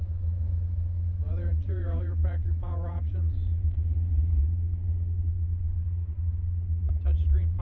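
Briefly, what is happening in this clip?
2005 Ford Mustang GT's 4.6-litre V8 idling steadily, a deep, even rumble.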